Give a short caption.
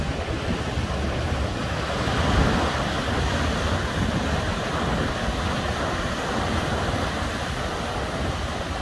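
Ocean surf.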